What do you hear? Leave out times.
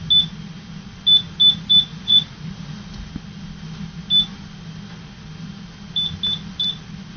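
Candy Rapidó washing machine control panel beeping as its buttons are pressed to select programs and options: about eighteen short high beeps, some single and some in quick runs of two to four, each one acknowledging a button press.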